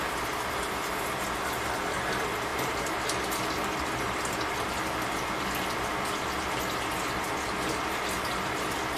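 Covered pot of cabbage and carrots cooking on the stove, its water simmering under the glass lid: a steady bubbling hiss scattered with small ticks and pops.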